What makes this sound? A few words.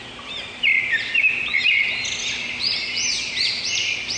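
bird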